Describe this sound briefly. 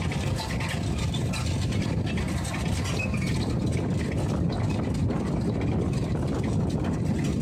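Tractor engine running steadily while pulling a row-crop cultivator through the field.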